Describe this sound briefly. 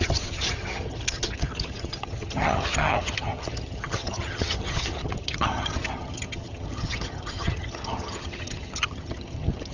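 Close-miked eating of hot Korean fish cake (eomuk) from skewers: wet chewing and biting with small clicks, broken by several short breathy bursts of blowing or sucking in air over the hot food.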